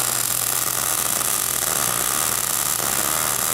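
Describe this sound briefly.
MIG welding arc burning steadily as ER70S-6 solid wire, 0.045 in, is fed into the joint between a hydraulic cylinder rod and its rod eye.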